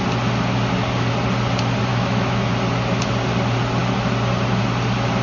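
Steady whir of a fan with a low hum, unchanging throughout. A few faint clicks of kitchen scissors snip damp taro leaves in a stainless steel pan.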